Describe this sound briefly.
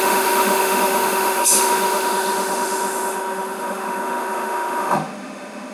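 Faema Faemina espresso machine's pump humming steadily as it dispenses hot water through the group head for an automatic pour-over.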